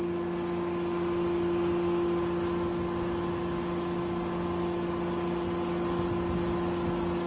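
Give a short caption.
Circle sawmill running.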